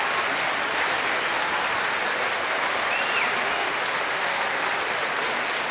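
Large audience applauding steadily, with a brief high whistle about three seconds in.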